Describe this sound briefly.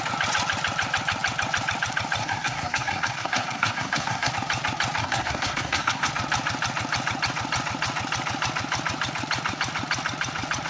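Hand tractor's Kubota RD85 single-cylinder diesel engine running steadily under load, a fast, even chugging, while its cage wheels work a flooded rice paddy.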